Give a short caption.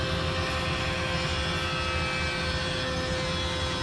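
Sliding panel saw running steadily and cutting sheets of half-inch pre-finished birch plywood.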